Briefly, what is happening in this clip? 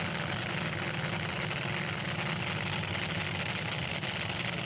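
Pulling truck's engine idling with a steady note while hooked to the sled.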